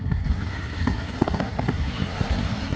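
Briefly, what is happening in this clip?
A multi-shot consumer fireworks cake firing.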